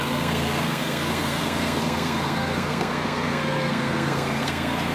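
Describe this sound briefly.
Ventrac 4500K compact tractor's Kubota diesel running under load at steady speed, driving its Tough Cut brush mower deck through thick overgrown brush and grass.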